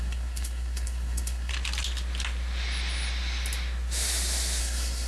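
A few scattered, faint computer keyboard key presses and mouse clicks over a steady low hum. A soft hiss rises about three seconds in and grows fuller near the end.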